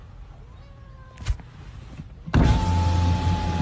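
Car's electric power window motor lowering the side window: it starts abruptly about two and a half seconds in with a steady hum and a steady whine.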